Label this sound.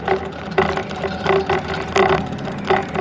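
footsteps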